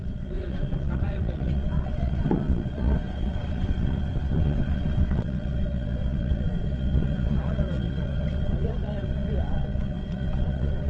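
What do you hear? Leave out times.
Fishing boat engine running steadily, a low rumble with a constant hum, under people's voices.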